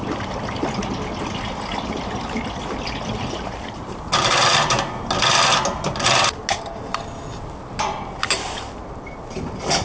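Rubbing, scraping and clattering of a kerosene heater being handled and lit: the wick knob is turned and the burner set alight. The loudest scraping comes about halfway through and again near the end, with a faint steady hiss between.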